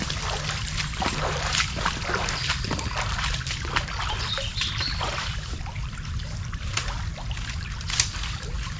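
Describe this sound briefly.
Creek water trickling steadily, with scattered clicks and snaps of someone moving through streamside brush and a few faint bird chirps.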